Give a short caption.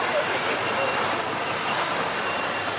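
Busy indoor shopping-mall ambience.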